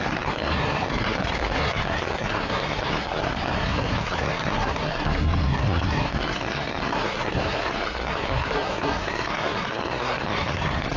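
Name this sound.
rain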